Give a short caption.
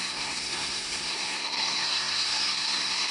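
Large sawmill band saw cutting lengthwise through a log, giving a steady high hiss.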